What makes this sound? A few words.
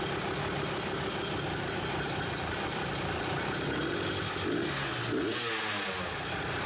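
motorcycle engine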